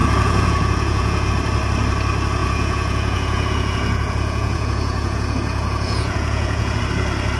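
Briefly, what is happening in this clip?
Farm tractor's diesel engine running steadily under load as it pulls a rotary tiller through dry soil, slowly fading as the tractor moves away.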